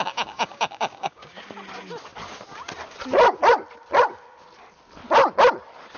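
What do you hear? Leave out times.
Yellow Labrador Retriever barking.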